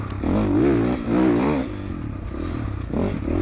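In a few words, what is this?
dirt bike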